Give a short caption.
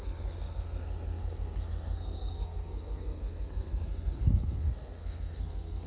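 Insects chirping in a steady, high, rapidly pulsing trill over a low steady rumble.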